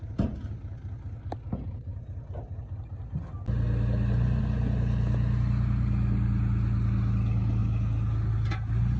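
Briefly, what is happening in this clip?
Heavy diesel engine of construction machinery working, its pitch rising and falling under load.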